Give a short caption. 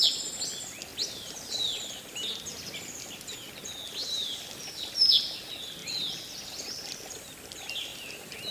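A mixed flock of small songbirds calling: a continuous run of short, high, downward-sweeping chirps from several birds, a few of them louder, over a steady low background hiss.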